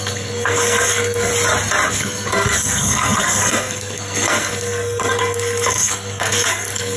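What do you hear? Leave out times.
Numatic Henry vacuum cleaner running with a steady whine, its metal wand sucking ash out of a metal ash tray. Debris rattles and clicks up the tube, and the wand knocks and scrapes on the tray.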